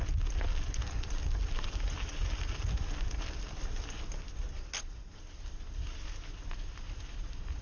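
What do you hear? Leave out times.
Mountain bike rolling over a dry dirt track: the tyres crunch and crackle over gravel and fallen leaves, and the bike rattles, with a few sharp knocks.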